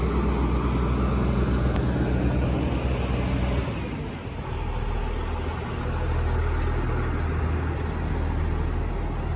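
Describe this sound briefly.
Kiya 97 series rail-transport diesel railcar pulling away and passing at low speed, its diesel engines giving a steady low drone.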